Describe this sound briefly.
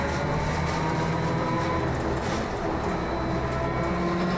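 Trolleybus electric traction drive whining, its pitch rising as it picks up speed, over the rumble and road noise of the moving vehicle, heard from inside the cabin.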